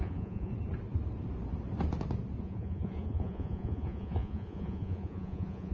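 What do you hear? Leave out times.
Aerial fireworks shells bursting in a display: sharp bangs at irregular intervals, some in quick clusters, over a continuous low rumble.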